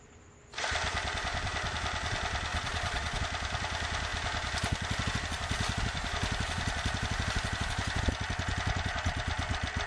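Small portable generator engine, fed HHO gas at the carburetor spacer, starting abruptly about half a second in and running with a fast, even firing beat for about ten seconds, then cutting out near the end.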